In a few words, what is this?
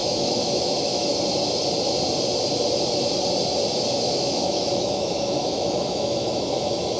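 loudspeaker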